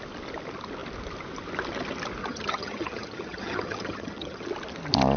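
Gentle sea water washing and trickling among shallow rocks, with scattered faint clicks and one sharp click near the end.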